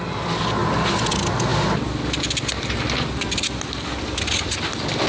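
A knife cutting a raw potato held in the hand: a string of short, crisp clicks as the blade cuts through, most of them from about one and a half seconds in, over a low steady hum.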